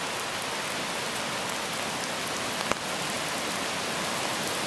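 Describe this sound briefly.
River Braan in spate, swollen after two days of heavy rain.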